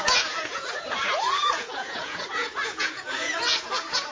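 Several people chatting over one another with bursts of laughter.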